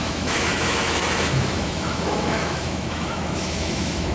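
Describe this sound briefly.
Factory-floor machinery noise.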